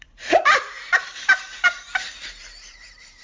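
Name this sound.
laughter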